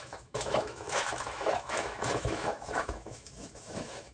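Diamond painting canvas being rolled up by hand, its surface rustling and crinkling in irregular strokes.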